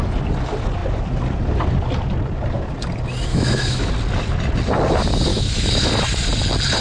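Wind buffeting the microphone over open sea, with water moving against the hull of a small boat. From about three seconds in a steady high hiss joins, with a few short scuffs near the middle.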